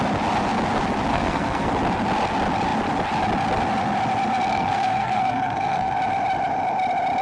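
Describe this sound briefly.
Singapore MRT electric train running through a tunnel, heard from inside the car: loud rumble of wheels on rail under a strong, steady whine that climbs slightly in pitch.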